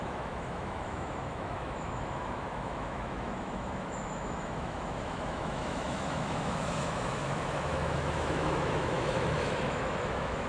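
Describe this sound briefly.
GB Railfreight Class 66 diesel-electric locomotive running steadily as it hauls a stone train of hopper wagons toward the listener, its two-stroke V12 engine note mixed with wheel-and-rail rumble.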